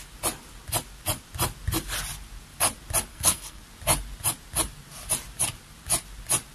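Faber-Castell Polychromos coloured pencil hatching on paper: short, quick strokes at about three a second, faint.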